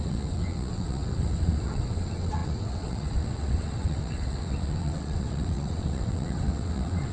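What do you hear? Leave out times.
Outdoor evening ambience: a steady high trilling of insects, with scattered short bird chirps over a low, constant rumble.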